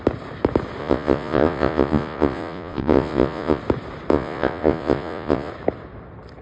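Fireworks going off: a fast, irregular run of sharp bangs, about four a second, thinning out near the end.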